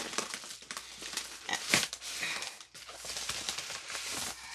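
Plastic bubble mailer crinkling and rustling as a cardboard box is slid out of it, with a sharp crackle about two seconds in.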